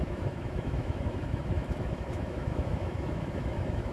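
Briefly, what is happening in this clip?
Steady rumble of a car's engine heard from inside the cabin.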